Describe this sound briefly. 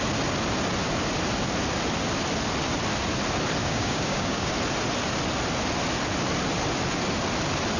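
Victoria Falls on the Zambezi River: a loud, steady rush of a huge volume of water pouring over the falls, unchanging throughout.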